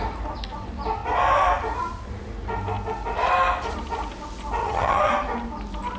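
An animal calling repeatedly, one drawn-out cry about every two seconds, over a faint steady low hum.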